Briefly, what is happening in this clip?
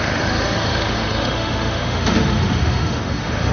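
Diesel tractor engine running close by.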